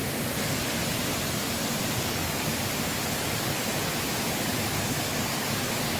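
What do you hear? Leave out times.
Rushing white water of a mountain stream, a steady, unbroken sound of flowing water.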